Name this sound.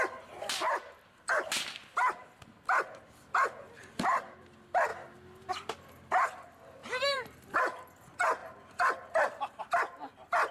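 dog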